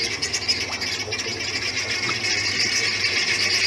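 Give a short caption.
A flock of helmeted guineafowl calling together in a continuous, rapid, harsh chatter, the alarm noise they raise at a predator close by.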